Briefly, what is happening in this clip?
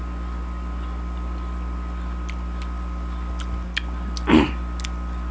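A steady low electrical hum.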